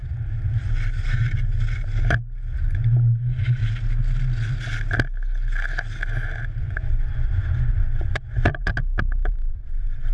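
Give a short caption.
Skis hissing and carving through powder snow over a steady low rumble of wind on a GoPro Hero3's microphone, with scattered knocks and clicks throughout.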